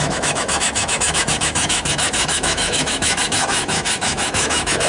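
Drawing tool rubbing on lined notebook paper in rapid, even back-and-forth shading strokes, about eight a second.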